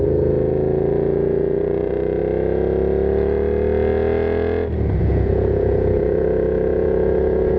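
Yamaha FZ-07's 689 cc parallel-twin engine pulling hard in third gear, its pitch rising steadily, then dropping suddenly about five seconds in as it shifts up to fourth and runs on at a steady pitch.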